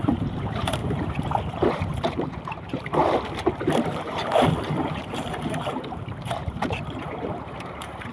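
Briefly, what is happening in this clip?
Wind and choppy sea water around a small outrigger boat, with wind buffeting the microphone in irregular gusts.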